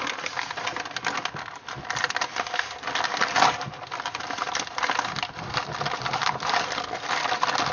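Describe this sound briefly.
Plastic courier mailer bag crinkling and rustling as it is pulled open by hand.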